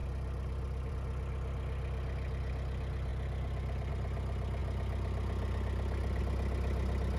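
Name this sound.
tractor engine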